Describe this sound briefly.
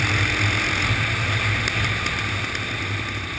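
Go-kart engine running under throttle, heard from on board the kart.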